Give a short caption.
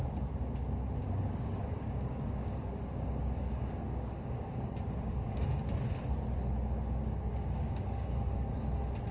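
Double-decker bus cruising at steady speed on an expressway, heard inside the cabin: a continuous low engine drone and tyre rumble, with a few brief rattles.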